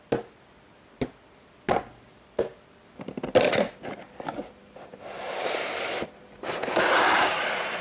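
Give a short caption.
Unboxing a Q Posket figure.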